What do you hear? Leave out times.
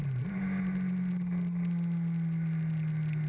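Sportbike engine running hard at racing speed, heard from a camera on the bike's tail, its note rising and falling with throttle and gear changes over steady wind rush.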